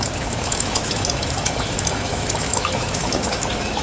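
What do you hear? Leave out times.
Hot oil in a deep fryer sizzling with many small crackling pops as cornmeal-coated crappie fillets fry.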